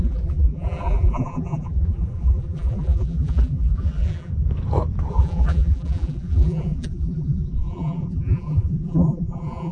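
Hands unhooking and handling a caught porgy on rock: scattered short rustles and knocks over a steady low rumble.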